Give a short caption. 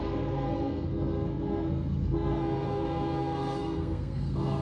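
Diesel freight locomotive's air horn sounding a series of about five chord blasts, the later ones shorter, as it approaches for the grade crossing.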